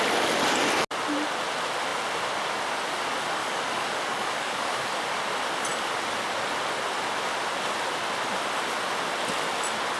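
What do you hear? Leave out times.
Shallow river rushing over stones.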